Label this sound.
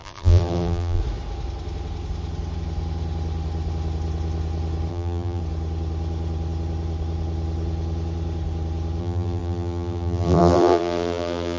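car engine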